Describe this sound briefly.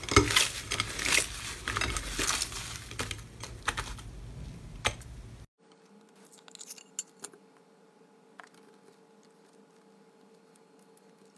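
Crumbly, fluffy green slime being pressed, torn and squished by hand in a glass bowl: dense sharp crackling and tearing.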